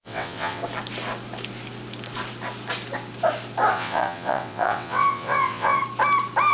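Three-week-old Labrador puppies squeaking and whining in a quick series of short, high, arching calls after a second of silence and some faint rustling. The calls come louder and closer together over the last few seconds.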